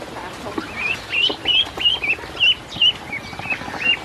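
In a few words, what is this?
duckling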